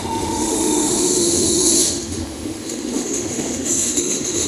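Inside a moving bus: steady engine drone with rattling and a hiss that fades out about one and a half seconds in and returns near the end.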